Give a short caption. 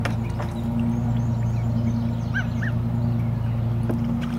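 Young white geese splashing and dabbling in a plastic paddling pool, with short goose calls.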